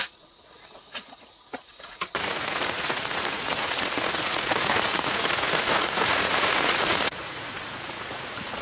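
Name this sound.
rain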